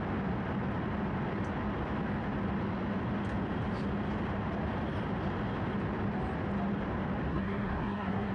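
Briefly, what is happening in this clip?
Running noise inside an E5 series Shinkansen car travelling at speed: a loud, even rush with a steady low hum under it and a few faint ticks.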